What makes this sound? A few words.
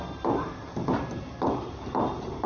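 footsteps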